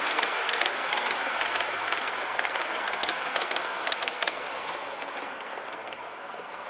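Large-scale model freight train running past close by: a steady rushing rumble of wheels on the track, peppered with sharp clicks for the first four seconds or so, then fading away as the train moves off.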